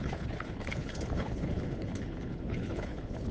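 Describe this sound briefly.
Mountain bike descending a dirt forest trail at speed: wind buffeting the microphone and tyres on dirt, with frequent rattles and clicks from the bike over roots and bumps.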